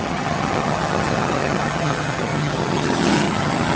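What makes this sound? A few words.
bus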